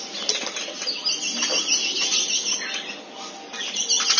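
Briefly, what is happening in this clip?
Small birds chirping in repeated quick trills, with scattered knocks and metallic clinks from dry sticks being pushed into a wood-fired stove and a spoon at an aluminium kadai of heating mustard oil.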